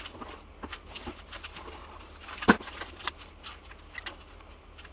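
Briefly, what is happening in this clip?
Light clicks and knocks of a cutting tool being handled and set at a small metal lathe.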